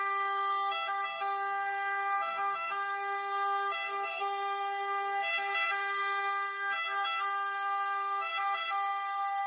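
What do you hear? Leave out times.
Several ambulance sirens sounding together as a column of ambulances drives past, their tones overlapping into a loud, steady chord.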